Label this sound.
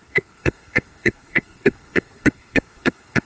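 ticking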